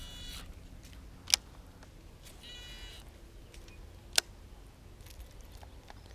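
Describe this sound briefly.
Baitcasting reel being cranked in two short bursts during a lure retrieve, each a brief whirring whine, with two sharp clicks in between and a low steady hum underneath.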